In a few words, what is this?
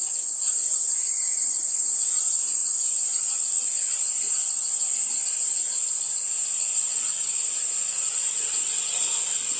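insects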